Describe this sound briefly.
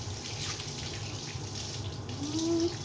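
Garden hose spraying water onto a paved floor and over a dog's coat as the dog is bathed: a steady splashing hiss.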